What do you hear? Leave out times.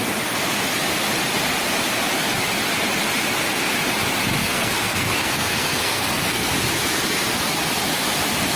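Waterfall rushing steadily, several thin cascades falling down a rock face into a pool.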